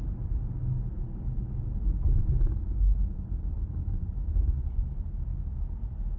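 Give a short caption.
Steady low road and tyre rumble of a car driving at speed, heard from inside the cabin.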